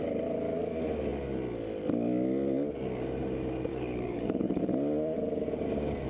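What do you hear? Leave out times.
Kawasaki dirt bike engine revving up and down over and over while climbing a rocky hill.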